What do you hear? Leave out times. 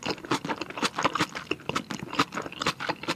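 Close-miked chewing of a mouthful of pork kimchi stew and rice, made of many small wet clicks and crunches.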